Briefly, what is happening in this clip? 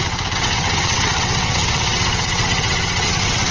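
Small engine of a ride-on wheat reaper running steadily as the machine cuts through standing wheat.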